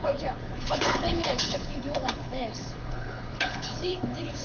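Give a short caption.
High-pitched children's voices with wordless exclamations and laughter, mixed with a few sharp clicks and knocks from a hands-on exhibit being handled, over a steady low hum.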